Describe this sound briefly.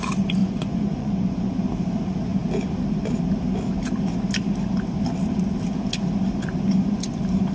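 A person biting and chewing a fresh green chili: scattered small crunches and mouth clicks.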